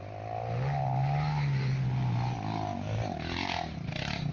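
Dirt bike engine revving hard on a steep uphill climb, its pitch rising and falling, with rough scrabbling noise near the end.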